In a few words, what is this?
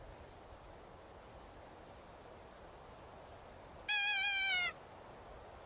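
rifle shot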